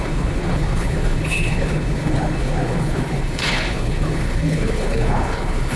Fugang Station, Taoyuan County - soundwalk
After taking the elevator from the platform, And then out of the station, Sony PCM D50+ Soundman OKM II